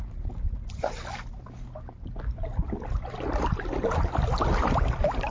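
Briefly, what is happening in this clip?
Water sloshing and splashing around a small raft being moved through shallow water.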